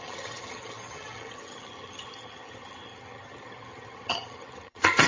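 A glass of water poured into a steel pressure cooker of browned mince, a steady watery rush. A sharp click about four seconds in, then a few loud knocks near the end.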